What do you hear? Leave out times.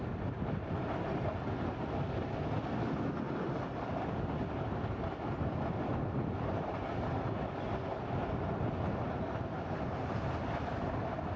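ADH11 diesel railcar running at speed, with a steady, even noise of engine and wheels on rails.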